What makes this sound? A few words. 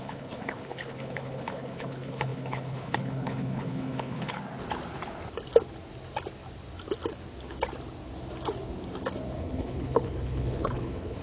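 dog drinking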